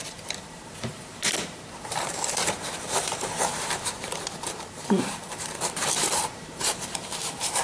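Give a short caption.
Paper and card being handled and cut at a work table: scattered rustles, taps and snips.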